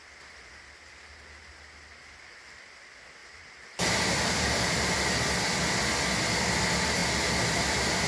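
Propane forge burners running with a steady rushing hiss. It comes on suddenly about four seconds in and cuts off about four and a half seconds later, over a faint low hum.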